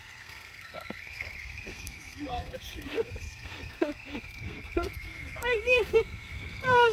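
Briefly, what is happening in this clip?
Radio-controlled car's electric motor running with a steady whine as it tows a pet stroller over asphalt, over a low rumble.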